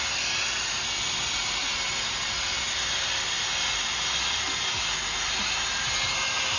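Electric angle grinder running steadily with a buffing wheel pressed against a Royal Enfield Bullet 350's aluminium engine case, polishing it: a constant hiss with a faint motor whine.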